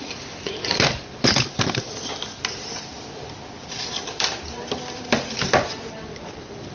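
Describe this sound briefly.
Hands handling audio cables and plugs around an effects unit and mixer: a scattered string of small clicks and light knocks.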